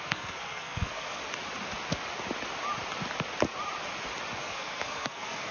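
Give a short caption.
Rain falling steadily on a camping tarp, a constant hiss with sharp hits of single large drops striking the fabric.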